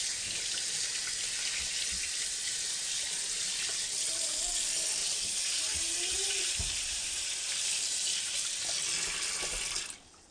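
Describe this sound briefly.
Kitchen faucet running into a stainless steel sink while a whole brook trout is rinsed under the stream, with a few light knocks.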